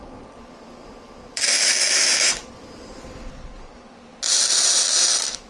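Flux-core arc welding with .035 wire from a Vulcan MigMax 215: two tack welds, each arc crackling for about a second, the first about one and a half seconds in and the second near the end.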